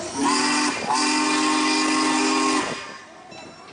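Steam locomotive whistle: a short toot and then a long blast of nearly two seconds, several notes sounding together, before it cuts off and fades.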